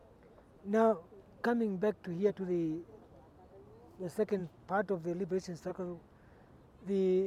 Zoo-Park, Windhoek, Namibia - The genocide...
Joe Murangi, a Herero, tells me about the 1904 war and genocide on the Herero people by the German colonial forces….
Joe Murangi is a traveler, an ex-boxer, aspiring writer and founder of 'Volunteers Association Namibia'.